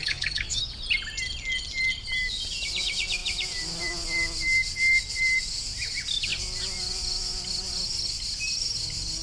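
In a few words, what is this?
insects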